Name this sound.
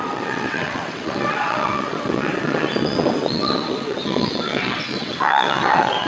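dog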